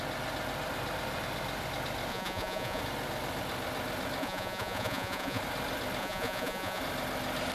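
Mercedes-Benz 3241 8x4 concrete mixer truck's diesel engine idling steadily.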